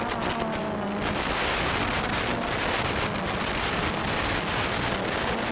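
Steady static hiss from an FPV drone's analog video receiver, with brief dropouts and faint tones buried in the noise.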